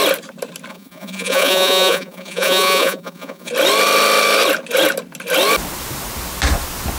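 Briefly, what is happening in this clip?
Singer 4432 home sewing machine stitching a thick fleece strip in about ten short runs.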